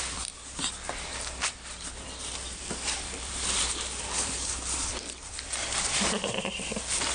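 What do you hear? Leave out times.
A ferret dooking, a rapid chuckling cluck, with scrabbling and rustling from its fabric play tunnel as it is played with by hand.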